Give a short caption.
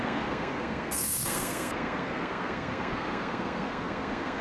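Steady road traffic noise from cars and trucks passing through a busy intersection.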